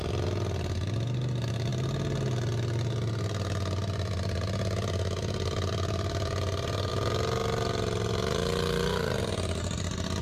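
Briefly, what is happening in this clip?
Side-by-side UTV engine running at low revs while crawling over rocks.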